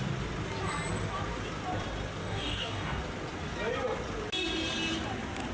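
Car engines idling with a steady low rumble, under indistinct voices, with a brief burst of higher-pitched noise near the end.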